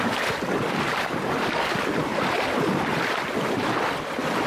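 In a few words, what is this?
wading footsteps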